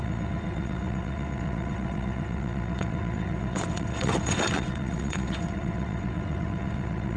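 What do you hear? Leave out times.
Narrowboat's diesel engine running steadily at cruising speed.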